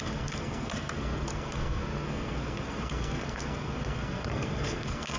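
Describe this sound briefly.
Irregular small clicks and scrapes of a screwdriver prying at parts inside the plastic housing of an Apple Wi-Fi router being taken apart.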